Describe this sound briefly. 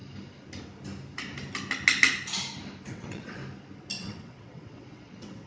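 Plating sounds: a metal spoon clinking and scraping against a frying pan and a metal ring mould on a china plate, in irregular clicks and knocks.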